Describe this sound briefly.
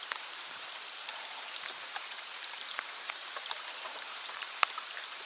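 Rain falling on the lake surface.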